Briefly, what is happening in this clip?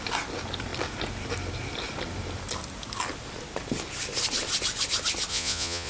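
Close-miked eating of a fried chicken nugget dipped in honey mustard: biting and chewing with wet mouth clicks and soft crunches.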